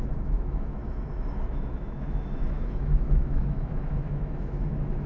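A vehicle being driven along a street, heard from inside the cabin: a steady low rumble of engine and tyre noise.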